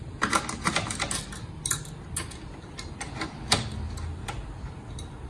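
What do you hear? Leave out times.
Small irregular clicks and light metallic taps of a hand screwdriver turning out a screw from the hard-drive bracket in a desktop computer's metal chassis.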